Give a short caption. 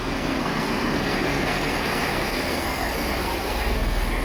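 British Rail Class 158 diesel multiple unit running into the station alongside the platform.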